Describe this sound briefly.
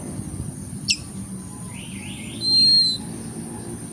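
Oriental magpie-robin singing: a string of short, varied phrases of clear rising whistles mixed with quick sharp clicking notes, with short pauses between phrases.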